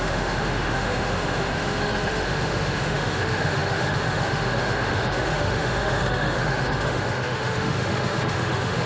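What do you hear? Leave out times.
Skoda 706RT straight-six diesel of a 1977 Jelcz 272MEX bus running as the bus drives, heard from inside the bus.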